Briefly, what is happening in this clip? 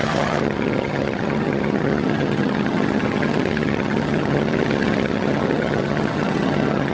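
Radial piston engine of a propeller-driven trainer aircraft running steadily as it taxies, a continuous propeller drone.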